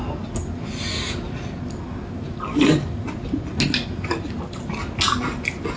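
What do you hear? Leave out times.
Close-miked wet chewing of udon noodles and kimchi, with many small mouth clicks.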